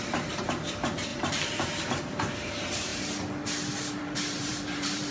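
Paint roller production machinery running: about four sharp clicks a second over a steady tone, changing about three seconds in to a lower steady hum with repeated hisses.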